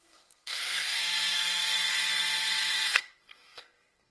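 A small electric power tool spins up, rising in pitch, runs steadily for about two and a half seconds, then stops abruptly.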